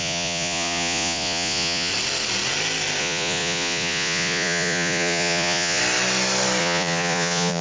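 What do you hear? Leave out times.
Modified two-wheel-drive pulling truck's engine at high revs under load as it drags a weight transfer sled.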